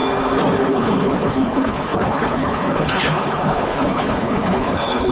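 Volk's Electric Railway car running along the track: a steady electric motor hum under the rattle of the wheels on the rails, with a couple of knocks about three and four seconds in and a brief high-pitched ring near the end.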